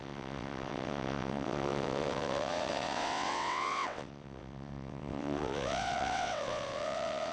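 FPV quad's T-Motor F60 Pro 2500kv brushless motors and props whining, the pitch rising as the throttle is pushed up. The whine drops off abruptly at a throttle chop about halfway through, then climbs again and holds, wavering, with wind rushing over the onboard camera.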